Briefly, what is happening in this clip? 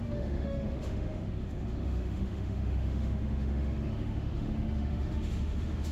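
Scania OmniCity city bus heard from inside the passenger cabin while driving: a steady low engine and road rumble.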